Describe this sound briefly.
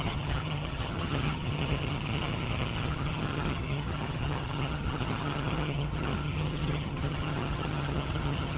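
Motorcycle engine running steadily at road speed, with wind rushing over the camera microphone.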